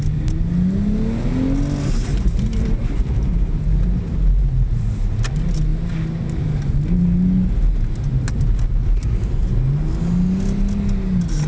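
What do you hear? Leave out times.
Car engine heard from inside the cabin, its revs rising and falling over and over as the throttle is worked while drifting. A few sharp clicks or knocks sound over it.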